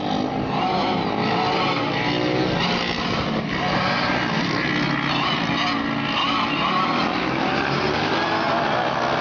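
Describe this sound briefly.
Several dirt-track racing kart engines running hard at high revs, their pitch sweeping up and down as the karts pass close by and pull away around the oval.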